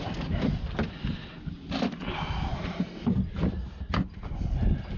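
Hard plastic Coleman cooler lid being closed and pressed down: a few sharp knocks and thuds, the loudest about three seconds in, over a low wind rumble on the microphone.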